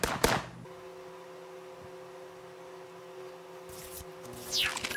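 Small steel parts of a PCP airgun valve clicking together as they are handled and fitted back, a few sharp clicks in the first half-second. A faint steady hum follows, with a brief burst of sweeping noise near the end.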